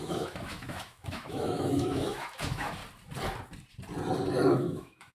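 Great Dane growling and grumbling in about four rough bouts with short breaks, its protest at being told to get off the couch.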